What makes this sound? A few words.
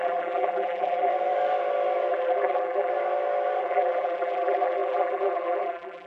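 steam locomotive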